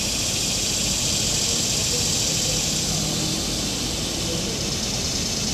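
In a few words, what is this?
cicada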